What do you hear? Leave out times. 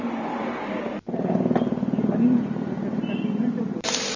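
Voices of people at a gathering over a steady low hum.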